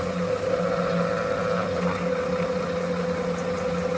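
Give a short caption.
Electric drum-style chicken plucker running with a steady motor hum as its spinning rubber fingers tumble a bird, with water hissing from a garden-hose spray nozzle.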